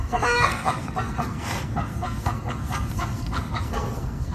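Chicken clucking in short, repeated notes, with one brief higher call about half a second in.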